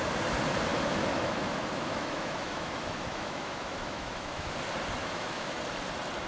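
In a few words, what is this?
surf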